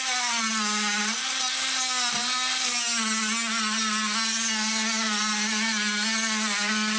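Oscillating multi-tool (MultiMaster) running steadily at a high hum as it shaves down material with a dull blade. Its pitch dips briefly about a second and a half and two and a half seconds in.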